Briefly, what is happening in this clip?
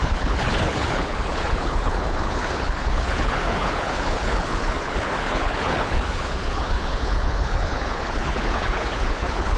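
Black Sea surf washing onto the beach, with wind buffeting the microphone as a low rumble.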